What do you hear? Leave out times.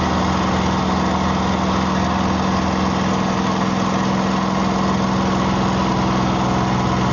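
P-51D Mustang's Packard Merlin V-12 engine running steadily in flight, a loud continuous drone.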